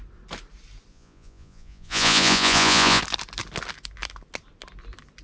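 Crinkling and crackling of something being handled, loudest for about a second starting about two seconds in, with scattered small clicks before and after.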